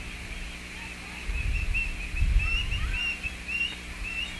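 Many short, high bird-like chirps repeating quickly all through, over a low rumble that swells about one and a half seconds in and fades after three seconds.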